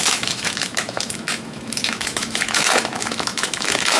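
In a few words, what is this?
foil wrapper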